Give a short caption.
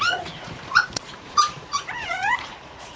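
Japanese Chin puppies yipping and squealing in play, many short high-pitched calls in quick succession, with some play-growling.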